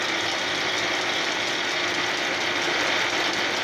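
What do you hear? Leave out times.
American sash sticker, an old flat-belt-driven woodworking machine, running with its cutter knives removed, its boring spindle turning and its feed engaged: a steady mechanical running sound of gears and belts, with a steady hum under it.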